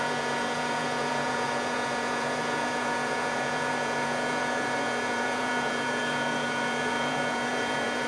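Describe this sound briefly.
Fini MiniCUBE 2.2 kW direct-drive rotary screw air compressor started at the push of a button and running.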